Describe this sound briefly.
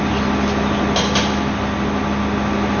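Rear-loader garbage compactor truck running with a loud, steady drone from its engine and hydraulics.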